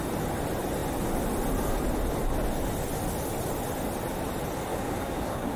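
Blizzard wind blowing hard and steadily, a dense hiss with a faint wavering howl, swelling in a gust about two seconds in.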